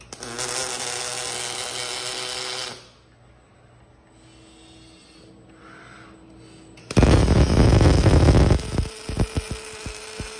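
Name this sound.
welding arc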